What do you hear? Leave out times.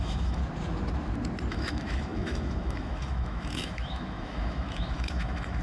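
Carving knife whittling a block of wood: irregular small sharp clicks and short scraping strokes as stop cuts and slicing cuts take wood away. A low steady rumble runs underneath.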